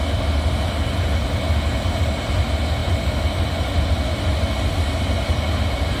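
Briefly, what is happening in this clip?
SRT Hitachi diesel-electric locomotive 4522 running with a steady low engine rumble as it pulls an express train slowly away from the station.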